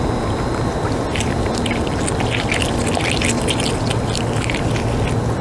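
North American beaver chewing food held in its front paws: a quick run of crisp, crackling crunches that starts about a second in and dies away near the end, over a steady low background rush.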